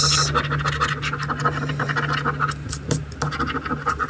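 A coin scraping the scratch-off coating from a lottery scratcher ticket in quick, repeated strokes.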